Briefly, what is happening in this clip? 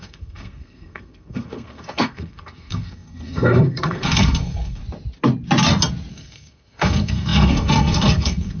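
A metal poker scraping and raking the burning coals and ash inside a small iron stove's firebox.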